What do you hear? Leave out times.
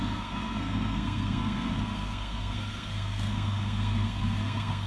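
Tour boat's engine running with a steady low hum under a constant rush of water.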